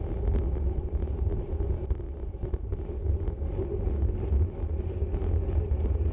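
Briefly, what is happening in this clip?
Wind rushing over the microphone of a racing bicycle's camera at race speed. It is a steady, heavy low rumble mixed with tyre and road noise, with a few faint clicks from the bike.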